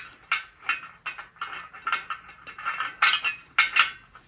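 Steel bolt being turned by hand into the steel corner bracket of a metal bed frame: a run of quick metallic clicks and rasps, about three a second.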